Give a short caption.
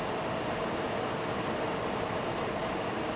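Steady flight-deck noise of an Embraer E175 airliner on approach: an even rush of airflow with a steady engine and air-conditioning hum.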